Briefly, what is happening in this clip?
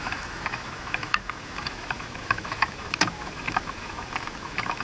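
Raindrops tapping on a parked car's windshield and roof, heard from inside: sharp single taps at irregular intervals.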